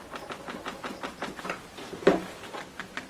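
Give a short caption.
Sponge with acrylic paint being dabbed on paper clipped to a board: a faint, quick, irregular run of soft taps.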